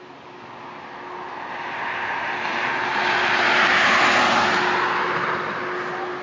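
Jet noise from a Boeing 787-9's GEnx turbofan engines, swelling as the airliner moves past and loudest about three and a half seconds in, then fading, over a steady hum.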